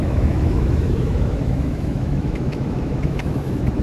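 Pickup truck cruising on a snow-packed ice road, heard from inside the cab: a steady low rumble of engine and tyres, with a few faint clicks in the second half.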